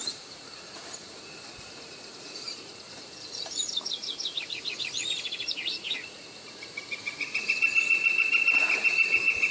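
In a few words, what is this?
northern flicker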